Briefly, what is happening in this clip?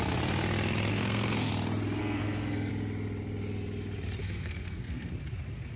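Loud, steady low rumble of wind and road noise while riding a bicycle through traffic.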